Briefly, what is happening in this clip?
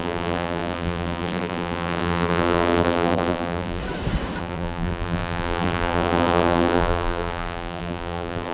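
Small ocean waves breaking on a sandy beach.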